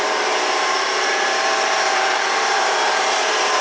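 Steady city street noise: a continuous hum of traffic with several faint steady tones running through it and no sudden sounds.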